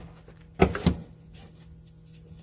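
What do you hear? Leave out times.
A crankshaft position sensor being worked by hand out of its hole in a 1998 Jeep TJ Wrangler, knocking and scraping against metal as it catches on the body's pinch seam just above. There are a few sharp knocks.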